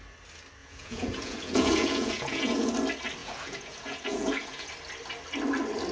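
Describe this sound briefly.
American Standard tank-type toilet flushing.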